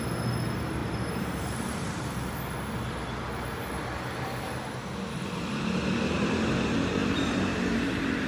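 Metro-North M8 electric multiple-unit train at the platform, a steady rumble and electric hum with a low drone that grows louder about five and a half seconds in.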